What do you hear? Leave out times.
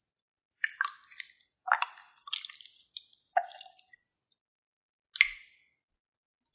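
Slime being squeezed and stretched by hand, making short wet squishes and squelches.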